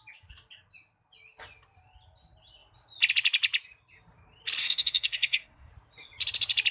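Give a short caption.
Male lesser green leafbird (cucak ijo mini) singing: loud, high-pitched phrases, many of them fast chattering trills, delivered in about a dozen short bursts with pauses between.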